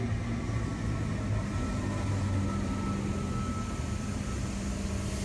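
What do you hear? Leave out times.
Eight-car V-set double-deck electric intercity train running into the platform and slowing to a stop, wheels rumbling on the rails under a whine that falls in pitch as it brakes.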